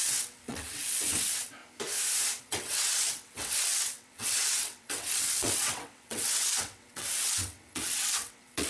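Hand brush scrubbed in quick strokes along a snowboard's plastic base, about one and a half strokes a second, each a scratchy swish. It is sweeping old wax dust out of the base before waxing.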